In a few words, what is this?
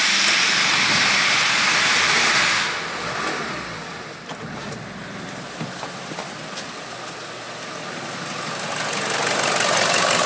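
diesel engine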